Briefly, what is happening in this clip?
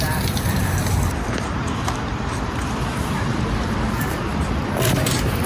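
BMX bike riding across a concrete skatepark plaza over a steady low outdoor rumble.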